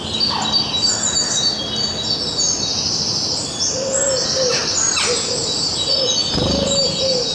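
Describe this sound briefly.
Spring woodland birdsong: several songbirds singing at once, overlapping high trills and phrases throughout.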